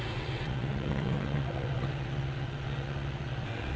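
Steady low engine drone with a constant hum under it, typical of running machinery on a flight line; the hiss above it drops off abruptly about two-thirds of a second in.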